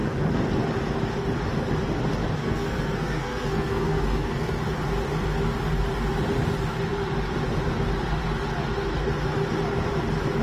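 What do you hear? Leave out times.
Steady rush of wind over the camera's microphone mixed with the hum of road-bike tyres on asphalt, riding at about 43 km/h, unchanging throughout.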